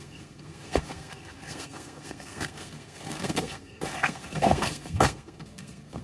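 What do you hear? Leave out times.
Fabric rustling and handling noise as bedding and tent cloth are moved about, with scattered soft knocks.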